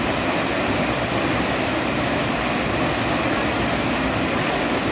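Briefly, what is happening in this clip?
Small waterfall pouring off a rock ledge into a shallow pool: a steady, unbroken rush of falling water.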